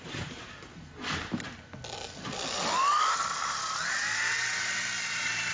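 Handheld electric sander switched on about two seconds in: its motor whine rises as it spins up, then runs steadily while sanding down the joints of plywood roof decking so they sit flat.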